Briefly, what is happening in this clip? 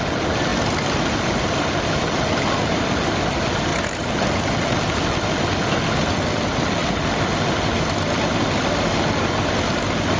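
Ford farm tractor's engine running hard and steady under load as it pulls a weight-transfer sled.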